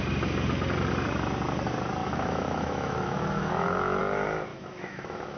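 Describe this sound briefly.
A vehicle engine running, swelling briefly.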